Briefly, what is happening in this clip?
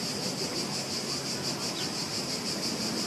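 Recorded beach ambience: a steady wash of surf with a high, rapidly pulsing buzz running above it.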